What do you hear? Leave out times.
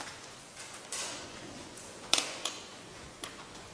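Classroom handling sounds: paper rustling and small knocks and clicks on school desks, in several short separate bursts.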